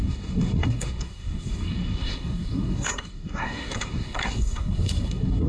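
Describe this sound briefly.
Aluminium pole sections clinking and knocking as they are handled and fitted together, a string of sharp metallic clicks.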